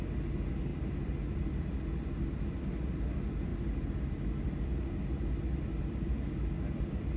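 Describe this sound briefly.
Boeing 737-800 cabin noise while taxiing, heard from inside the cabin beside the wing: the CFM56-7B turbofans running at low taxi thrust as a steady low drone, with a faint steady high whine.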